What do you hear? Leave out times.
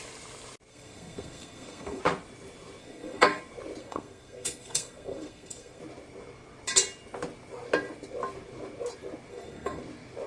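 Ground masala paste sizzling in hot oil in a metal pot.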